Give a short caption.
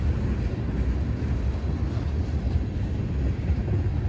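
Freight train rolling by: a steady low rumble of rail cars on the track, with a few scattered clicks.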